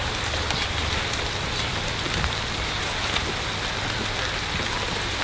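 Steady rain falling and pattering on surfaces, with many small drop ticks and a steady low rumble underneath.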